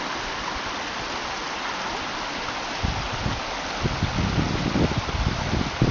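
Water rushing steadily over rocks and through the sticks of a beaver dam. From about two and a half seconds in, a low, uneven rumbling on the microphone joins it.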